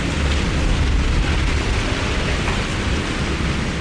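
Wind buffeting the microphone in a steady low rumble, with one sharp click near the end.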